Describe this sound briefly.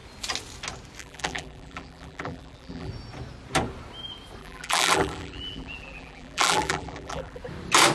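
Cordless impact wrench driving the bolts on a tractor's rotary tiller blades.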